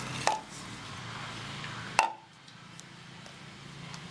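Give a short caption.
Two sharp knocks of kitchen utensils during roti making.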